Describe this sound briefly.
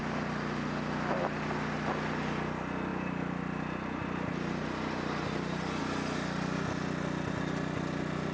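Sears Craftsman lawn tractor's 14 hp Kohler OHV engine running steadily as the tractor drives about.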